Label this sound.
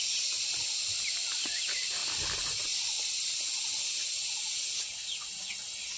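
insects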